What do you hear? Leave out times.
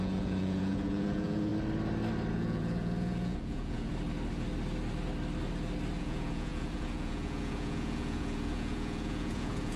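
Chevrolet Opala 250's straight-six racing engine at full race pace, heard from inside the cockpit.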